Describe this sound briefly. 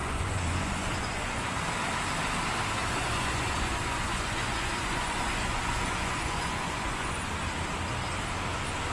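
City traffic at a bus stop: diesel city buses running and pulling in and away, with cars passing.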